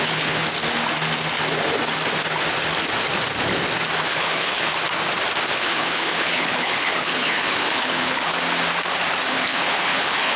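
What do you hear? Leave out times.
Heavy rain falling steadily.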